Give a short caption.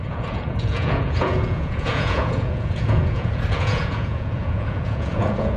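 Sawmill log-deck machinery running.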